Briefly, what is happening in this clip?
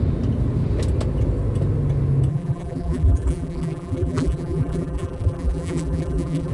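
Cabin sound of a 2007 Daihatsu Terios TX with manual gearbox driven at low speed: a steady low engine and road rumble, with occasional short knocks.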